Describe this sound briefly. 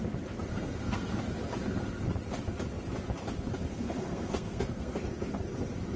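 A steam-hauled train running, heard from an open carriage window just behind the locomotive: a steady rumble with wheels clicking over the rail joints, as A1 Peppercorn Pacific 60163 Tornado works the train with steam blowing back along the coaches.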